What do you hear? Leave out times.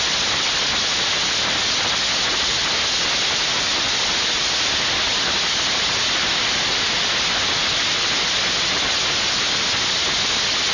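Supercharged nitro-burning Top Fuel drag racing engine running on a trailer stand, so loud that the recording is overloaded into a steady, distorted static-like noise.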